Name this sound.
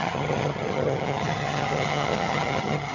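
truck engine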